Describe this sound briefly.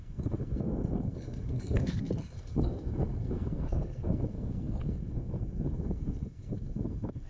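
Metal climbing hardware (carabiners and cams racked on a harness) clinking and jangling irregularly with the climber's moves, over a continuous low rumble on the microphone.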